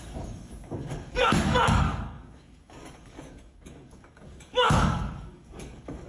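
Boxing gloves smacking into a trainer's padded mitts: two hard hits in quick succession about one and a half seconds in, and a third about five seconds in.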